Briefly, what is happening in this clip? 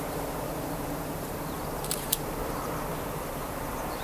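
Distant train hauled by two diesel locomotives.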